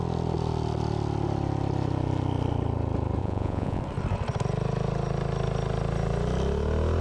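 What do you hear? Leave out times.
Predator 212cc single-cylinder four-stroke engine on a minibike, fitted with a performance cam and stiffer valve springs, running under way.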